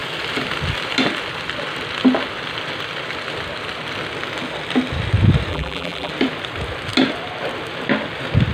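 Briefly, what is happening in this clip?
Sliced cabbage sizzling in a frying pan as it is stir-fried.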